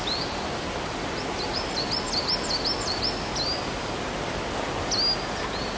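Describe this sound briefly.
Small birds calling in the woods: short high chirps repeated in quick runs, over a steady background hiss.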